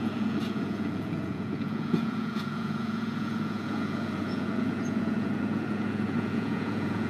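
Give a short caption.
Diesel engines of a crawler dozer and a skid-steer loader running steadily while they push and spread dirt.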